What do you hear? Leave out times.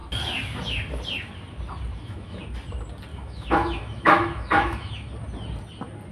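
Chickens clucking.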